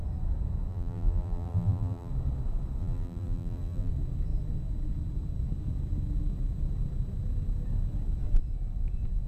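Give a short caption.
Downtown street ambience heard while walking, dominated by a steady low rumble with motor traffic.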